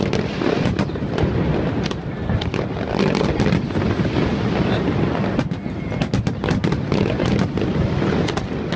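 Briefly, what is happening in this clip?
Fireworks display.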